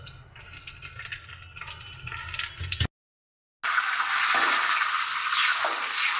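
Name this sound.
frying food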